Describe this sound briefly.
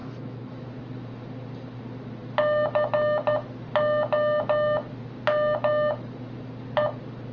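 Morse code (CW) beeps at one steady pitch from the AE Morse tutor app, played through a Motorola Droid phone's speaker: random practice words sent as dits and dahs, with extra space between characters to slow them to about 5 to 8 words a minute. Two words.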